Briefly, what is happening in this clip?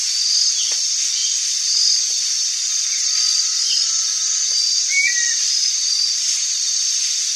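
Insect chorus.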